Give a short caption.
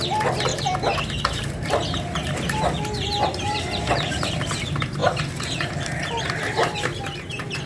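A group of young Aseel-desi mix chickens peeping and clucking, with many short, high chirps overlapping throughout and some lower calls among them, over a steady low hum.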